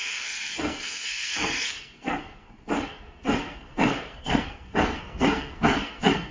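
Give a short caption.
Steam tank locomotive hissing as steam vents from its open cylinder cocks.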